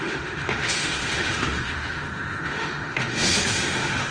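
Spoon stirring green beans and minced meat in a clay cooking pot: scraping, with a couple of sharp knocks of the spoon against the pot, one under a second in and one past three seconds.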